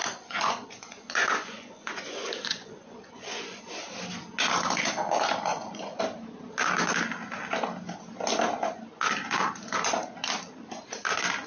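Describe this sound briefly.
Small hollow plastic balls dropping, bouncing and knocking together on a mat, a quick, irregular run of sharp clicks and clacks with short pauses between bursts.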